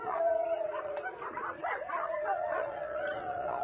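A pack of German Shepherds howling together: several long, slowly falling howls overlap, with short yips mixed in.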